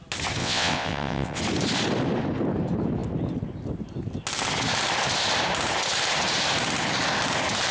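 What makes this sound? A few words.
machine gun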